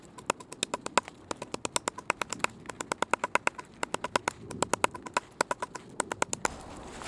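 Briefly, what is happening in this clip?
Dry, year-old stinging nettle stems struck over and over with a wooden stick against a log, to crush the brittle stems and free the fibres.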